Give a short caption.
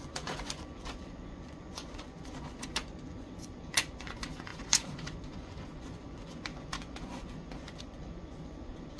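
Wrapping paper crinkling and sharp scattered clicks as it is handled and pressed into a cardboard box, over a low steady hum.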